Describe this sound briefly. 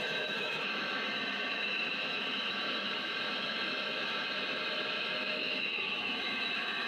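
Belt-driven rice milling machinery (paddy husker and rice refiner, electric-motor driven) running under power.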